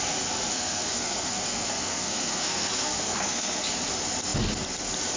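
Garlic sauce sizzling and hissing steadily in a frying pan over a gas burner. About four and a half seconds in there is a single thump as a handful of small pieces is dropped into the pan.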